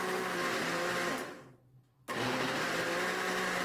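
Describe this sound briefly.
Electric countertop blender motor running while blending a thick liquid soap mixture, pulsed.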